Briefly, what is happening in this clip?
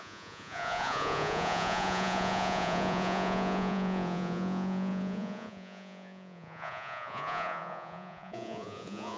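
Rally car engines revving hard as the cars pass at speed, the engine note climbing and dropping over and over through gear changes and lifts.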